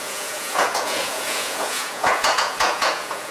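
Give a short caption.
Metal ladle scraping and clanking against a wok while stir-frying, over the steady rush of a gas wok burner.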